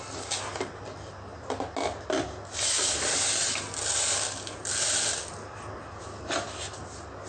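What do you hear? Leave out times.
Kitchen noises: scattered sharp clicks and knocks.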